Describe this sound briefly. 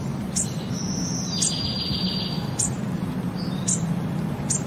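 Birdsong ambience.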